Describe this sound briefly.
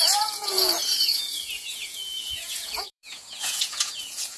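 Chickens clucking faintly.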